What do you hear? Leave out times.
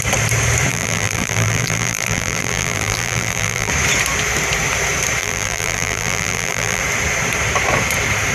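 Wood fire of split logs and twigs crackling: scattered sharp pops and snaps over a faint steady hiss.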